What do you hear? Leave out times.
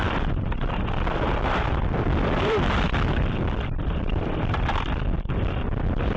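Loud, steady wind rushing over the microphone of a skier's camera on a fast downhill run, with the skis scraping over the snow underneath.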